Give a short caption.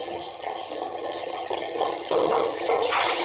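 Water running steadily in a small tiled bathroom.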